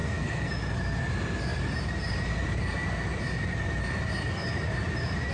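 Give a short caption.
Aircraft jet engine running on the apron, heard through the terminal glass: a steady high whine that wavers slightly in pitch over a low rumble.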